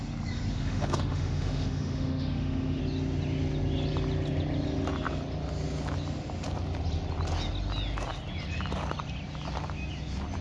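Footsteps on gravel, with scattered light clicks, over a steady low hum.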